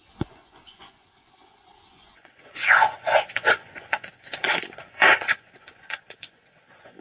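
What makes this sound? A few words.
tape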